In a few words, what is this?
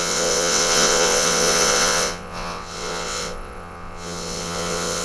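wood lathe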